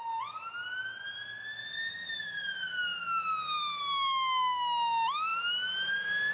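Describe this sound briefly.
Fire department brush truck's wail siren approaching and passing.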